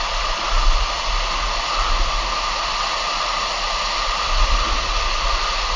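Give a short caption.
Steady rush of flowing stream water, an even hiss without distinct splashes.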